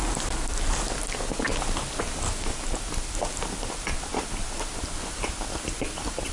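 A person biting into a slice of toast and chewing it, with small irregular crunches.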